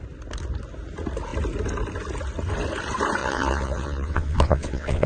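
Seawater splashing as a breakfast pouch is dipped and rinsed by hand in the ocean alongside a rowing boat, with a few sharp knocks near the end.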